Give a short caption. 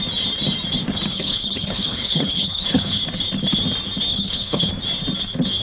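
Bullock cart rolling along.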